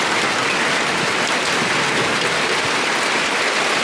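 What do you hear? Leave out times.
Heavy rain falling steadily on a roof, an even unbroken hiss.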